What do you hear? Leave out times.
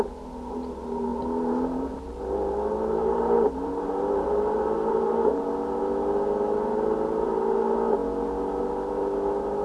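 Mercedes-AMG GT R's twin-turbo V8 heard from inside the cabin, pulling hard through the gears.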